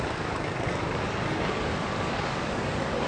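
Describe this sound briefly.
Busy city traffic: cars, a bus and motor scooters passing, a steady wash of engine and tyre noise.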